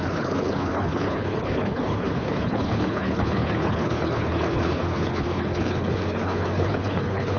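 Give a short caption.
A Yamaha 115cc underbone motorcycle's single-cylinder four-stroke engine running under way, its pitch rising and falling gently with the throttle, with wind noise on the microphone.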